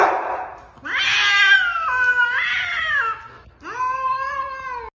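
Domestic cat in a standoff with another cat: a short hiss, then two long, wavering threat yowls, the first stepping up and down in pitch, the second shorter. The sound cuts off abruptly near the end.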